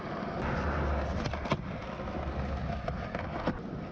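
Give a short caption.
Skateboard wheels rolling over a hard court surface with a steady rumble, broken several times by sharp clacks of the board striking the ground.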